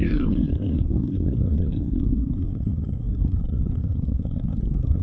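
Minimax 1100r ultralight's engine and propeller running steadily in flight, mixed with heavy wind rush on an outside microphone.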